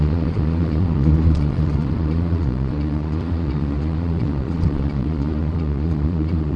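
Steady road noise inside a moving minivan's cabin at freeway speed: engine and tyre rumble, mostly low-pitched and even.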